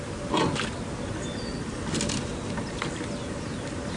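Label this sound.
outdoor ambience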